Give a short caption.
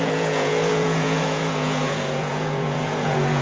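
Mud truck on tractor tires running its engine near full throttle as it churns through a deep mud pit.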